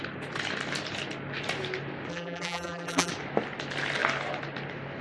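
Plastic meat pouch crinkling and crackling in irregular bursts as hands grip, pull and squeeze it open to empty the meat, with a sharp crackle at the very start.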